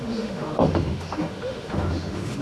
Groß Neuendorf, Oder, Anleger / quay
little tourist ferry arrives, man invites people for a 1h trip, 5 euro per person, dogs free.